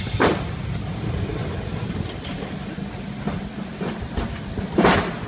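Open-sided vintage trolley car rolling slowly on street track, a steady low rumble with two loud clunks about five seconds apart.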